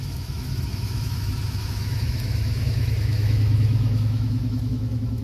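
A vehicle engine running nearby with a low, steady rumble that swells to its loudest about three and a half seconds in and then eases off.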